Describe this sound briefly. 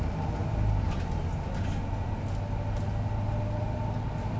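Double-decker bus running on the road, heard from inside the passenger cabin: a steady low engine and road drone that shifts as the bus accelerates and slows.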